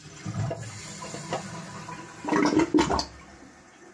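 Toilet flushing, set off by a cat pressing the cistern's push-button. A low rush of water builds to a louder gurgle about two and a half seconds in, then stops suddenly just past three seconds.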